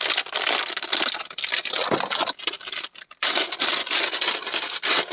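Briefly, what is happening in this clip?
Shrink-wrap and plastic packaging crinkling and tearing under the hands, with scraping and clicks from handling a cardboard box. The rustling drops out abruptly to dead silence several times.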